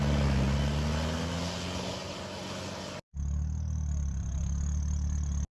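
Off-road 4x4 engines under heavy throttle on a steep muddy climb, heard in quick cuts: one engine's note rises as it revs up, then another runs hard at steady high revs with a thin high whine. The sound cuts off to silence near the end.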